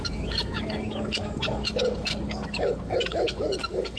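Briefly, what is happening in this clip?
A mixed flock of chickens and guinea fowl clucking and calling.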